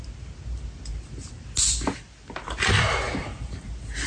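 Handling clicks from wires being fitted into lever-type push-in wire connectors: one sharp snap a little under two seconds in, then a duller click with rustling about a second later.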